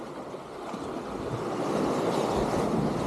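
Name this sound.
sea waves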